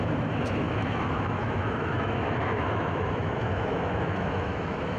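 Business jet's rear-mounted engines running as it rolls along the runway: a steady rushing noise that slowly fades. A brief tick sounds about two-thirds of a second in.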